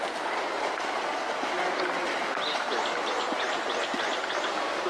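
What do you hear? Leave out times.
Hoofbeats of a ridden Thoroughbred cantering on a sand arena, with birds chirping now and then.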